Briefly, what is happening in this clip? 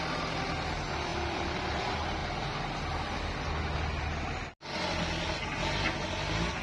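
Kubota M8540 tractor's four-cylinder diesel engine running steadily as it works a front dozer blade through soil.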